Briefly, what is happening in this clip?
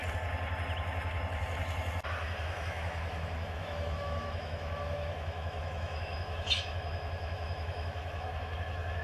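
Diesel-electric locomotives running in a rail yard, a steady low rumble that does not let up.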